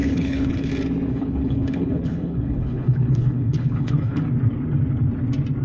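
Car driving, heard from inside the cabin: engine and tyre rumble. A steady hum fades about two seconds in as the road changes from asphalt to a rough dirt road, and small knocks and rattles follow.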